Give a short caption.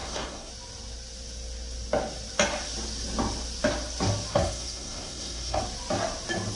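Crushed garlic sizzling in a little oil in a small saucepan, with a steady hiss throughout.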